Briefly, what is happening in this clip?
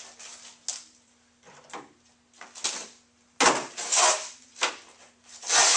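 Brown paper packaging rustling and crinkling in irregular bursts as an office chair's gas-lift cylinder is unwrapped by hand, over a faint steady hum.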